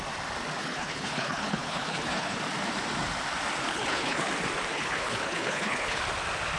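A small, rocky moorland burn rushing and splashing over stones close by: a steady, loud rush of water with an uneven low rumble underneath.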